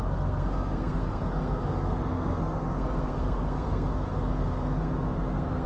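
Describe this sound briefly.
Semi truck's diesel engine idling steadily, a low, even hum, with a few faint clicks.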